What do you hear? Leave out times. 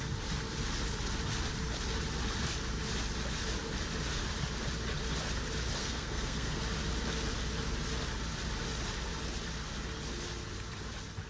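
Wind buffeting the microphone over water rushing past a sailboat, a loud steady noise with a faint steady hum beneath it.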